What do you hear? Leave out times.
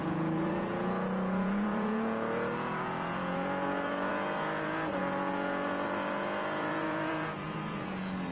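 Race car engine heard from inside the cockpit, climbing in pitch through the gears with sudden steps down at each upshift.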